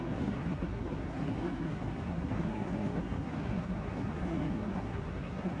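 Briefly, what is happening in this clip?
Sailboat's freshly rebuilt inboard diesel engine running steadily under way, a low drone mixed with wind on the microphone and water noise.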